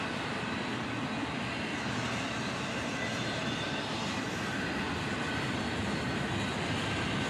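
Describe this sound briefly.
Double-stack intermodal container freight train rolling past: the steady rumble and clatter of steel wheels on the rails as the well cars go by.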